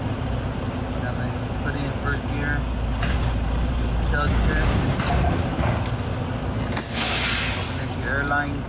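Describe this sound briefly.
Semi-truck diesel engine running steadily as the tractor backs under a trailer to couple.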